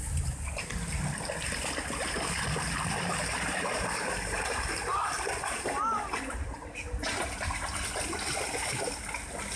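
Staffordshire bull terrier splashing through shallow stream water as it paddles and wades, a run of quick, irregular splashes.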